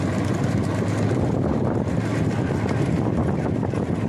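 Motor vehicle engines running steadily, with wind on the microphone.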